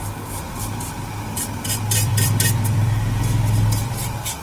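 Small brush rubbing over a painted steel helmet and its decal in a series of short, quick strokes. A low steady hum comes in about two seconds in and fades just before the end.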